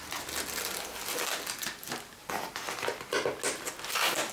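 Cardboard rubbing and scraping as a boxed test kit is slid out of a cardboard mailer, in irregular rustles with a few sharp taps, and a crinkle of a small plastic bag near the end.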